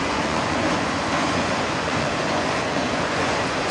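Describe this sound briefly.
Freight train of autorack cars rolling past close by: a steady rumble and rattle of wheels on rail.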